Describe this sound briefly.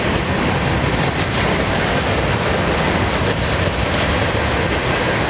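Freight train of covered hopper cars rolling past close by: a steady rumble with the clatter of steel wheels on the rails.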